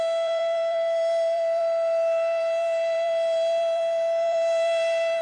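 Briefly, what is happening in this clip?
Federal Signal RSH-10A Thunderbeam outdoor warning siren sounding its steady single-tone Alert, slowly swelling and fading in loudness.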